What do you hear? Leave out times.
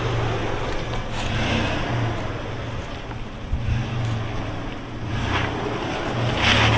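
Toyota 4Runner's engine running at low revs, a steady low rumble, as the SUV crawls slowly over boulders. Wind rushes over the microphone, with a few brief gusts of hiss.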